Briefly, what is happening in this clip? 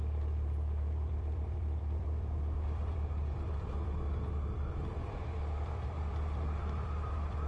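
Motorcycle engine running as the bike climbs a hill road, under a loud steady wind rumble on the microphone.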